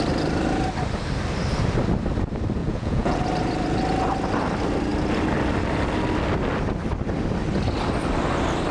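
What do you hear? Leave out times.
Go-kart driven hard around an indoor track, heard from on board: a steady motor note that rises and falls a little with speed, over a constant rush of tyre and wind noise.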